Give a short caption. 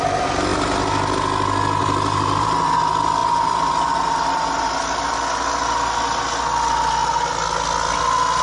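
New Holland Ford 7740 tractor's turbo diesel engine working hard under load, with a steady whine over the engine note.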